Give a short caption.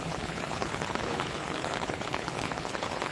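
Light rain falling steadily on a wet paved street, an even hiss of drops.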